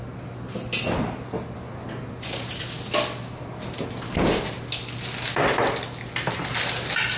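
Dishes and utensils handled on a kitchen counter: several scattered knocks and clinks of a glass baking dish, spatula and jar, the loudest about four seconds in, over a faint steady low hum.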